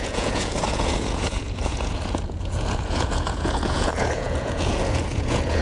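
Big Agnes Copper Spur UL1 rain-fly fabric rustling and crinkling as the vestibule door is rolled up and tied back, over a steady low rumble.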